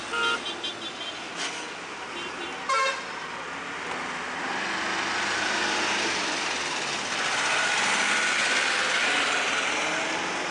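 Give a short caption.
Road traffic with vehicle horns honking.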